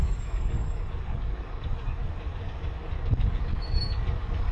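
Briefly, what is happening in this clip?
A two-car diesel railcar rumbles as it moves slowly over hand-set points into a siding.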